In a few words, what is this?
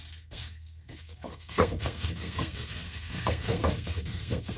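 rubbing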